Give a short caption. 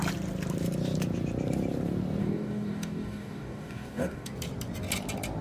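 Handling sounds as a small peacock bass is landed and unhooked.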